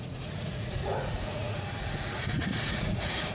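Brushless electric RC monster truck running over grass: motor and drivetrain noise with a hiss of wind or grass, a few knocks, getting louder toward the end.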